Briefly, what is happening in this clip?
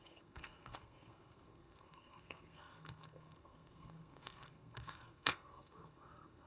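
Sticky bead-filled slime being pulled and squeezed by hand, giving sharp, irregular clicking pops and crackles.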